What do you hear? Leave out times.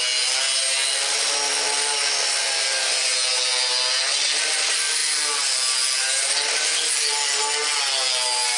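Corded angle grinder running with its disc against wooden pallet boards, grinding the wood. It runs continuously, its motor pitch sagging and recovering again and again as the disc bites into the wood.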